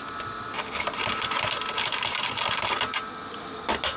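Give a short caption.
Irregular clicks, scrapes and rattles of small metal parts and hand tools as a 1979 Kenwood KA-405 amplifier's front panel is stripped: knobs pulled off, the nuts on the control shafts undone with a nut driver, and panel screws turned with a screwdriver.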